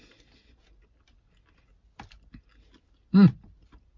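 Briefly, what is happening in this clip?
A person biting into and chewing a breakfast sandwich on an English muffin, with soft, scattered mouth and chewing sounds.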